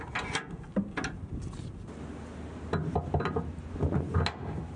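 Steel hitch hardware being handled: the spring-loaded safety-chain U-bolts and gooseneck ball of a B&W gooseneck hitch clink and clank against the steel hitch plate and socket. A few light clinks come in the first second or so, then a cluster of louder clanks about three to four and a half seconds in.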